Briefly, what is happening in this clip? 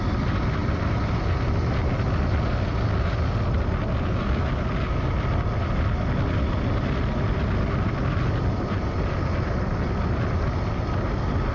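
Motorcycle riding at speed: the engine running steadily under heavy wind rush on the microphone.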